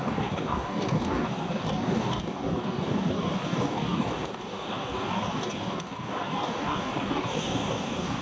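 Wind rushing over a handlebar-mounted action camera's microphone on a road bike moving at race speed in a pack, a steady loud rush.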